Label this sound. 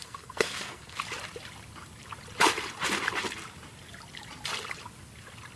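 water splashing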